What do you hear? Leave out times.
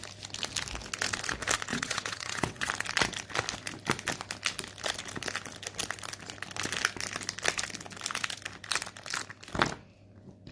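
The metallised plastic wrapper of a Twix Xtra bar crinkles and crackles densely as it is handled and torn open, and the bars are pulled out.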